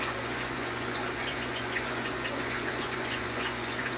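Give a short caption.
Aquarium water circulating: a steady trickling and bubbling with small scattered pops over a low, even hum.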